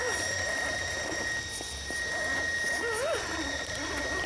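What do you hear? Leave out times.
Axial SCX10 Honcho RC rock crawler's electric motor and gears whining, the pitch rising and falling in short swells as the throttle is worked on the climb. A steady thin high whine runs beneath, with a few sharp clicks of tyres and stones on rock.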